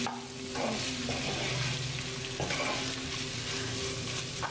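Spatula stirring soaked cashews, onion and dried chillies frying in oil in a clay pot: a steady sizzle with scraping strokes against the pot every second or so. A steady low hum runs underneath.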